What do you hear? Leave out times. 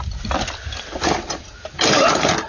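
Rusty metal parts and old nails clinking and scraping in a wooden crate as hands dig through the pile.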